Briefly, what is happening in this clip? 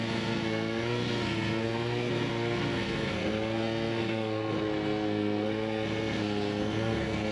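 Snowmobile engine running under way.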